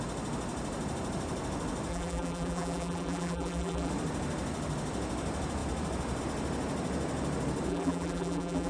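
Steady rumble and clatter of an MTR train running out of an underground station into its tunnel, echoing off the platform, with no rise or fall in level.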